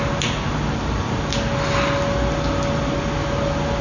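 Yale NTA0305B forklift driving and turning: a faint steady whine over a low hum, with two sharp clicks about a second apart near the start.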